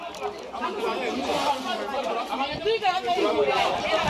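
Indistinct chatter of several people talking at once, their voices overlapping and fairly faint.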